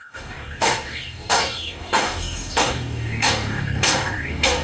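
Seven sharp knocks about 0.6 s apart in a steady rhythm, over a low steady hum, with a bird chirping faintly.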